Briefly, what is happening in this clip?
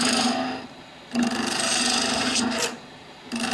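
Gouge cutting a spinning wood blank on a lathe, turning a rounded profile.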